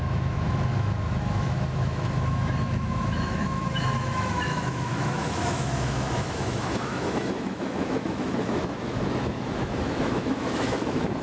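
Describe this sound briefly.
BNSF diesel locomotives on a coal train, loud engine rumble with the horn sounding, its pitch dropping slightly.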